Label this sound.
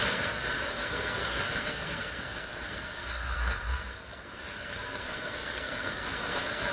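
wind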